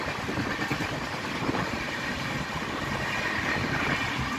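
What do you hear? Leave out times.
Electric multiple unit (EMU) local train running at speed, heard from its open doorway. There is a steady rumble, with wheels clattering over the rail joints, and an express train runs alongside on the next track.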